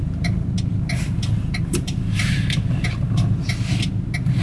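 A vehicle's turn-signal indicator clicking in a steady rhythm inside the cabin, over the faint low hum of the running engine.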